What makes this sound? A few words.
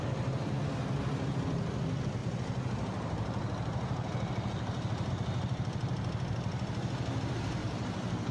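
motorcycle engine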